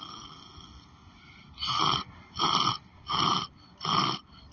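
A man's snoring noises: four short snores in quick, even succession, then one longer snore near the end.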